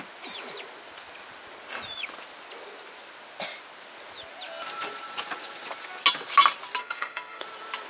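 Metal cooking pots and utensils clattering, with two sharp clanks a little after six seconds in that leave a brief metallic ring.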